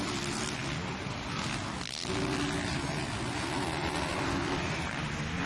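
Four-stroke 450cc motocross bikes racing over jumps, their engines revving up and down over a steady rushing background. There is a short sharp burst about one and a half seconds in.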